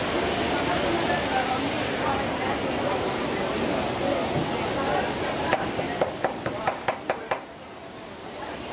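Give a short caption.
Deep oil in a huge frying pan sizzling and bubbling steadily as fish fries.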